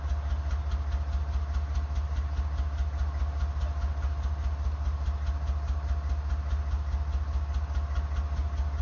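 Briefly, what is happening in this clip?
A Norfolk Southern GE ES44DC diesel-electric locomotive idling while standing still: a steady, deep engine throb with an even pulse and a steady whine above it.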